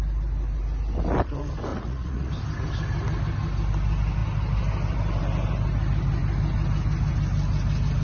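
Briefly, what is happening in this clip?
A loud, steady low rumble.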